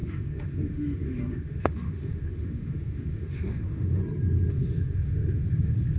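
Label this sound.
bus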